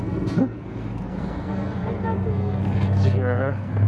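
A steady low hum that grows louder toward the end, under scattered short voices and a knock of the camera being handled about half a second in.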